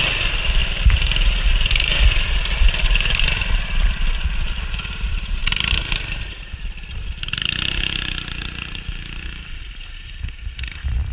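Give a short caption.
Small single-cylinder engine of a homemade go-kart running under throttle as the kart drives over snow, with surges of hiss.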